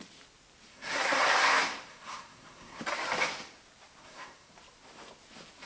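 A sewn dress being pulled and adjusted on a dress form: two bursts of fabric rustling, the louder about a second in and lasting nearly a second, the second shorter about three seconds in, with small rustles between.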